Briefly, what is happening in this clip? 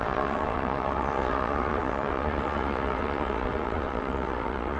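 Jet noise from a Mitsubishi CRJ-900 regional jet's two rear-mounted turbofan engines: a steady rush, with the engine tones that were heard just before now gone.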